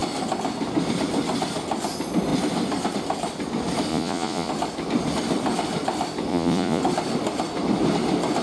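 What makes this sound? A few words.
freight train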